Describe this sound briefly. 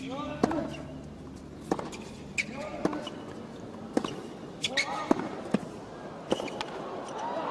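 Tennis rally on a hard court.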